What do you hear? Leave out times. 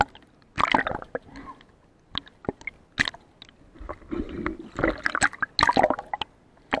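Seawater splashing and sloshing around an action camera held at the surface as it dips in and out of the water: irregular sharp splashes and gurgles.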